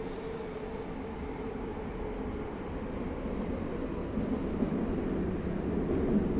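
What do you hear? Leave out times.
Saitama Railway 2000 series subway train with a Mitsubishi IGBT inverter, heard from inside the car.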